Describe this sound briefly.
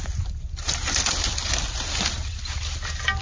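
Hoe blade scraping and chopping into grassy ground among dry twigs, with rustling and cracking of grass and sticks. The strokes come irregularly.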